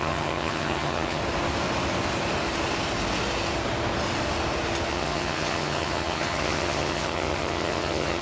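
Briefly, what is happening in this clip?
Sweet corn thresher machine running: a steady mechanical noise with one constant humming tone that holds throughout.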